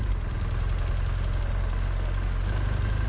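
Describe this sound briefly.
BMW R1200GS boxer-twin engine running steadily as the motorcycle rides a dirt road, under a constant rush of riding noise.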